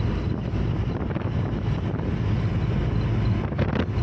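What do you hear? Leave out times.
Steady road and engine noise of a truck cruising on a highway, with wind buffeting the microphone.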